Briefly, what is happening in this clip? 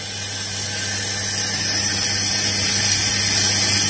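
Automatic-feeding rivet machine at work.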